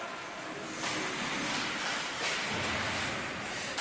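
Ice hockey play on a rink: a steady scraping, rushing noise of skates on ice, broken by several sharp knocks of sticks and puck.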